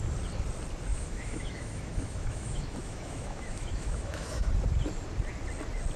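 Eating sounds: chewing and soft mouth clicks from someone eating with her fingers, over a steady low rumble and a faint high chirp repeating about twice a second.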